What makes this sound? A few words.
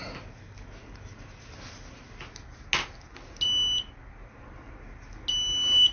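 multimeter beeper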